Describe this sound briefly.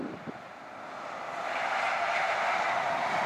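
First Great Western HST (InterCity 125) passing at speed: a loud, steady rush of wheels on rail as the coaches roll by, with some clickety-clack.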